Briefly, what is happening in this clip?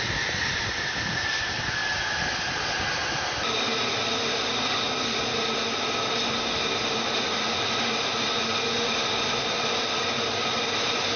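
F-35C's jet engine running steadily at idle, a constant whine made of several steady tones over a rushing noise.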